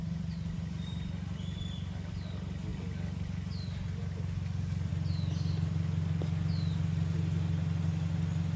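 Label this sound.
engine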